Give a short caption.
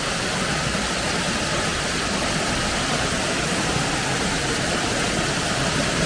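A waterfall rushing with a steady, loud hiss of falling water.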